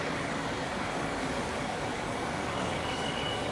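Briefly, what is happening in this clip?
Marinated chicken pieces deep-frying in hot oil in a large iron kadai, a steady loud sizzle as the pieces are stirred and lifted with a slotted ladle.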